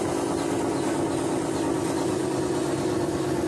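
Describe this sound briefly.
Diesel truck engine sound running steadily at an even, low pace: the simulated engine sound of a radio-controlled model Fuso dump truck.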